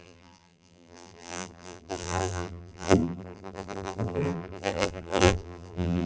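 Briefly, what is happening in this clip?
Clattering and sharp clicks as the air filter is handled and slid at the heat pump air handler's filter slot.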